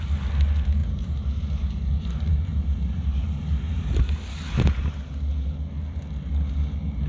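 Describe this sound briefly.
Wind buffeting the microphone during a bicycle ride along a road, a steady low rumble.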